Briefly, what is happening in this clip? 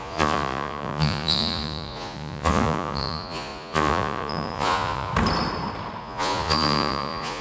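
Four-wall handball rally: the small rubber ball struck by gloved hands and rebounding off the walls and floor, about a dozen sharp hits that ring in the enclosed court.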